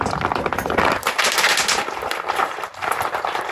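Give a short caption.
Paint-filled bubble wrap being flattened with a rolling pin, its bubbles bursting in a dense, irregular run of pops and crackles.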